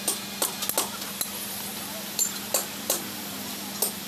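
Irregular sharp metallic clinks and taps, about nine of them, as rivets are handled and set into the friction lining of a truck clutch plate.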